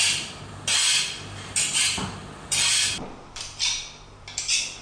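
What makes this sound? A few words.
knife sharpening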